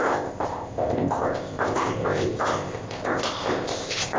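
Celluloid-type table tennis ball clicking sharply off rubber bats and the tabletop, a string of quick, irregular hits.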